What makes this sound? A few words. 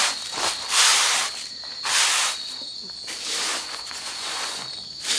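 broom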